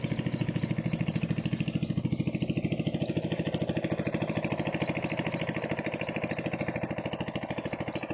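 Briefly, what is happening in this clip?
An engine running steadily at an even speed.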